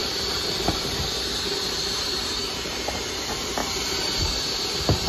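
Sausages and their fat sizzling in a frying pan on the stove, a steady hiss, with a few light clicks and taps scattered through it.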